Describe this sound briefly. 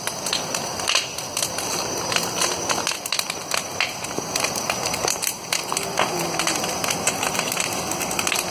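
A large bonfire crackling, with many sharp pops and snaps over a steady hiss of burning.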